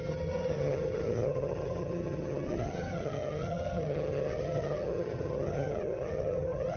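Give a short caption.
Four T-Motor F40 Pro II 2400KV brushless motors spinning 5-inch tri-blade props on an FPV quadcopter, heard from the camera on board. Their whine rises and falls continually with the throttle.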